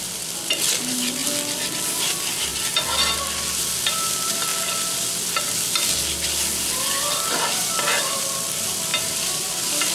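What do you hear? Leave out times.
Fried rice sizzling on a teppanyaki griddle, with metal spatulas scraping and clicking against the hot plate as it is stirred and chopped. Sharp clicks and short ringing notes come at irregular moments over the steady sizzle.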